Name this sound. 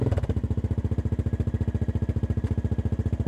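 ATV engine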